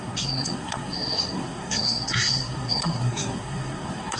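Three faint sharp clicks, about a second in, three seconds in and near the end, among a few short high-pitched chirps over a low hum.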